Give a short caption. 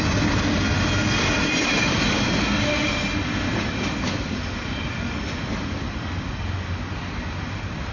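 Canadian Pacific double-stack container freight train rolling past, its cars rumbling and wheels clattering over the rail joints.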